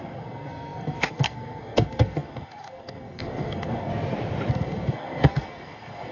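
Thick blended taro frappé being poured from a plastic blender jug into a plastic cup over boba pearls, with several sharp taps and clicks of plastic scattered through the pour.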